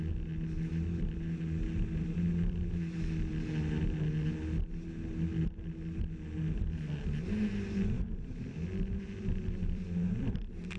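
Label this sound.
jet ski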